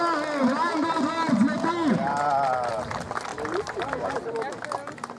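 Speech: voices talking, loudest in the first half, then fainter talk.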